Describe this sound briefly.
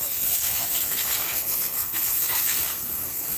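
Compressed air hissing steadily from a blow-gun nozzle on a yellow air hose as it blows metal motorcycle parts clean.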